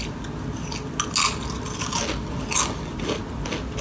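Doritos tortilla chips crunching between the teeth as they are chewed: irregular sharp crunches, the loudest about one and a half seconds in.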